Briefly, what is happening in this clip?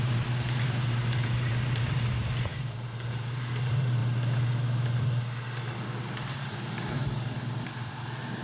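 Baum 714 vacuum-feed paper folder running: a steady low hum from its motor and air pump under a continuous rushing clatter of rollers and sheets feeding through the folds.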